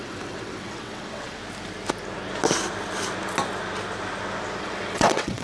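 Kitchen handling noises over a faint steady hum: a few light clicks and a clink, then a quick run of loud knocks and rubbing near the end as the phone is picked up and moved.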